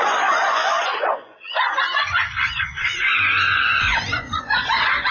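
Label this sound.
laughter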